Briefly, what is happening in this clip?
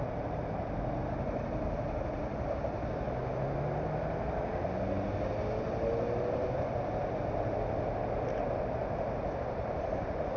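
Honda CBR300R's single-cylinder engine running at low speed as the bike creeps forward.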